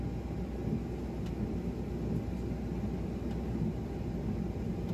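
Steady low rumble inside a car's cabin, its engine idling while the car stands at a pedestrian crossing.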